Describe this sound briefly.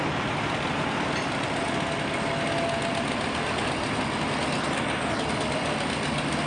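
A fire truck's engine running steadily at the scene.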